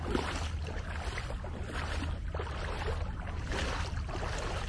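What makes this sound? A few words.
kayak paddle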